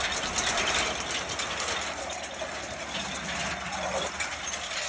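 Potato harvester running, its steel rod-chain conveyor clattering steadily as it carries potatoes and dirt, over an engine's steady drone.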